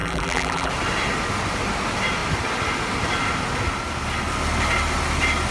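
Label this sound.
fire engine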